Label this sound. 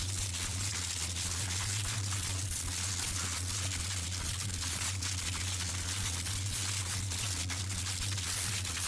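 plastic gloves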